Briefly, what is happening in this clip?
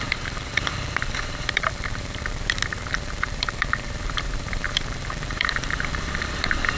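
Raindrops ticking irregularly against a motorcycle-mounted camera while riding in the rain, over a steady low rumble of the motorcycle and wet road.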